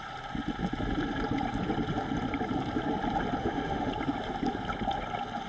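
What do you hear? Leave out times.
Heard through an underwater camera housing: a scuba diver breathing through a regulator.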